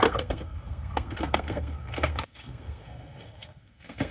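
Light, irregular clattering and knocking of plastic baskets and fishing gear being handled and set into the back of a van. The knocks are busiest in the first couple of seconds, then thin out.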